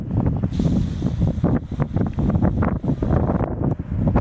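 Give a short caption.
Wind buffeting the camera microphone: a loud, gusting rumble that dips briefly now and then.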